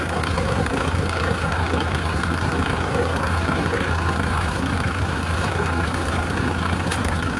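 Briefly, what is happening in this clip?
Kubota tractor's diesel engine idling steadily.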